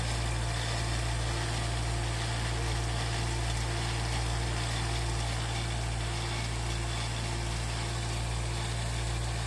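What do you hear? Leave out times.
Mini tractor's diesel engine running steadily under load, driving a PTO post hole digger auger as it bores into soil.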